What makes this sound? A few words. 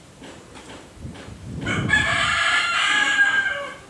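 rooster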